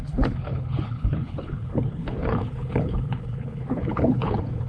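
Small fishing boat at sea with a steady low engine hum, and water splashing and knocking irregularly against the hull.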